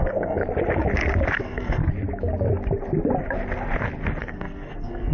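A boat under way on the water, its motor running, with a string of knocks and splashes.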